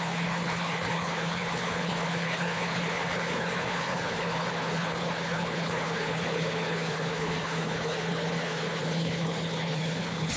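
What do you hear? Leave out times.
Tracked combine harvester running with a steady engine hum.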